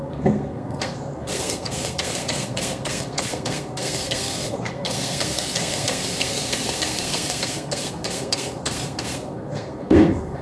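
Hands rubbing and raking product through a section of wet curly hair close to the microphone, a quick run of rubbing strokes with a steadier hiss in the middle. A loud knock near the end.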